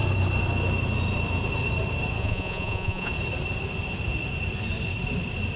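Steady, unbroken high-pitched insect drone held on two main pitches, over a low background rumble.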